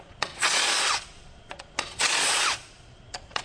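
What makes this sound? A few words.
impact driver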